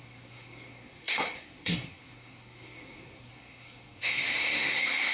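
Aerosol hairspray can spraying in one long hiss of about a second and a half near the end, with a second spray starting right after it. Earlier, about a second in, two short sharp smacks come roughly half a second apart.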